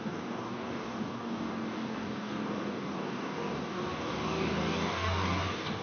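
Road traffic noise: a motor vehicle engine running close by over a steady wash of traffic, getting louder about four seconds in.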